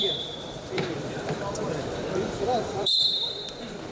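Referee's whistle blown twice: a blast that ends about a second in, then a short, louder blast about three seconds in that restarts the bout. Crowd voices and shouts in a large hall fill the gap between the blasts.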